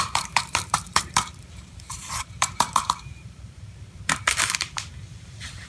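The plastic body and feet of a ROBOTIS Mini humanoid robot knocking and rattling in a hand as it is shaken to get sand out of its feet: a quick run of sharp clicks at about six a second, then a few more knocks and a short rustling scrape a little past four seconds.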